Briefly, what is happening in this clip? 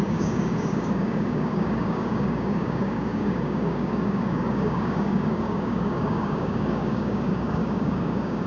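Steady rumble of a Los Angeles Metro C Line light-rail train, heard from inside the car as it runs.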